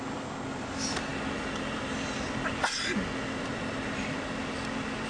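Car driving slowly, heard from inside the cabin: steady road and engine noise with a constant low hum. Two brief unidentified noises stand out, about a half and two and a half seconds in.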